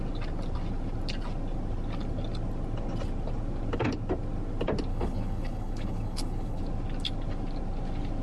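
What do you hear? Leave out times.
Steady hum inside a parked car's cabin.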